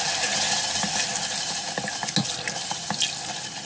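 A wooden spatula stirring and scraping a thick tomato and onion sauce in a stainless steel pressure cooker, with a faint sizzle and a few light knocks against the pot, the sharpest a little past halfway.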